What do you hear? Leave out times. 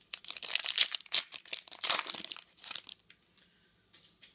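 Foil wrapper of a trading-card pack crinkling and tearing as it is ripped open and peeled off the cards, in two loud spells of crackling.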